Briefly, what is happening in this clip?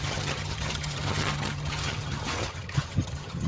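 Clear plastic parts bag crinkling as it is handled and worked open.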